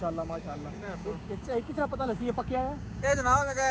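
A man speaking, with a louder burst of speech near the end, over a steady low background hum.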